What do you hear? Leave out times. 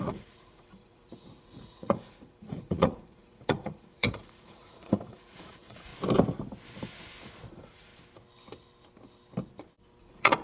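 Irregular clicks, knocks and rubbing of metal parts and tools being handled with gloved hands during reassembly of a snowmobile's chain case, sometimes in quick clusters, sometimes with short pauses between.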